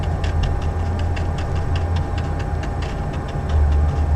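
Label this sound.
paintbrush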